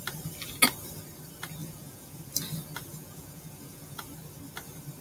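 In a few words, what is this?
mouse click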